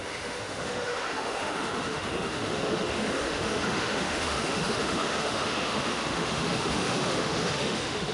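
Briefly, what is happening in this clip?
Passenger trains passing close by: a rushing noise of wheels and car bodies with clickety-clack over the rail joints, swelling and fading in three passes.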